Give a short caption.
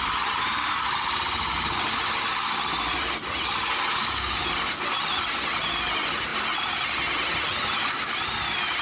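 Cordless drill driving a Bosch multi-blade hole saw through a wooden board, running under heavy load with a high, wavering squeal.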